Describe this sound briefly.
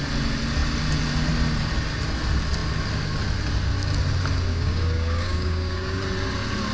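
Ski-Doo MX Z 1200 snowmobile's four-stroke three-cylinder engine running at trail speed, heard from the rider's seat, its pitch rising and falling with the throttle.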